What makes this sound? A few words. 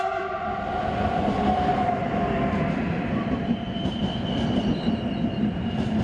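train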